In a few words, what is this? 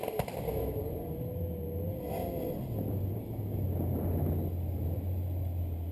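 car engine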